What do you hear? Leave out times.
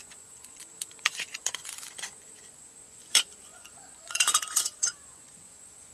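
Copper windings being pried and scraped out of a car alternator's stator with a hand tool: scattered sharp clicks and light metallic clinks.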